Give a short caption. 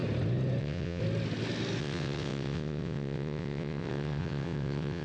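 Motorcycle engine running under way, with wind noise.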